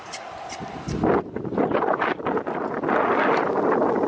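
Wind buffeting the microphone, getting much louder about a second in, as a horse trots past close by with a quick, soft beat of hooves on the sand.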